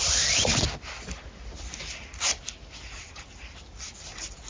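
Nylon paracord being drawn through a loop of cord: a rising rubbing hiss lasting under a second, then faint handling of the cord with a single click about two and a half seconds in.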